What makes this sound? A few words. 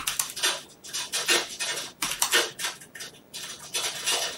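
keyboard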